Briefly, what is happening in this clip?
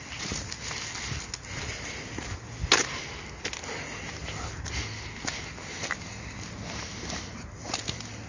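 Footsteps of a person and an Akita Inu on a leash on a paved path and dry leaf litter: irregular faint crunching and crackling.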